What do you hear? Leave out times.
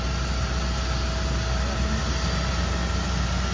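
Steady low drone of a jet airliner's cabin in flight.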